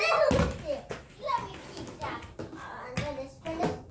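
Young children's voices talking and calling out, with a few sharp knocks, one about half a second in and two more near the end.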